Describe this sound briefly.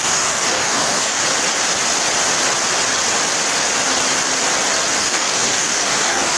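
Steady rain falling.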